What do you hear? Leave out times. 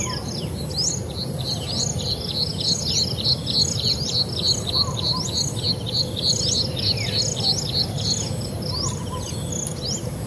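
Outdoor forest ambience: wild birds chirping and calling.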